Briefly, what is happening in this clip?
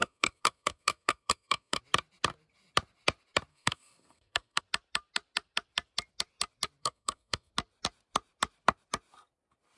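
Hammer driving a steel nail into a wooden strip.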